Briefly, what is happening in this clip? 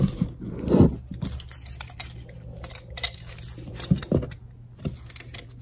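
Gloved hands handling a metal hinge and a putty knife while working two-part epoxy onto the hinge: irregular clicks, light metal clinks and scrapes.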